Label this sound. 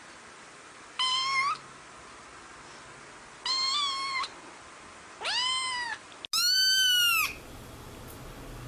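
cat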